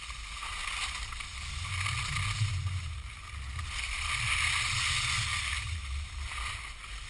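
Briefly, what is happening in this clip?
Skis sliding over snow, a steady hiss that swells and fades, with wind buffeting the pole-mounted GoPro's microphone in a few low rumbles.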